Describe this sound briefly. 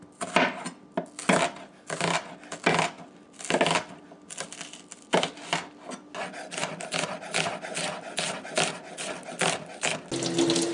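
A chef's knife chopping onion on a wooden cutting board.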